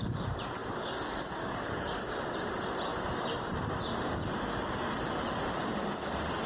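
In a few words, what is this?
bird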